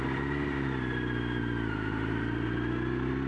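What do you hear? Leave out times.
Motorcycle engine running under way, picked up by a microphone inside the rider's helmet.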